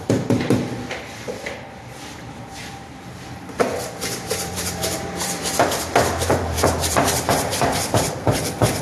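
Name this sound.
dough docking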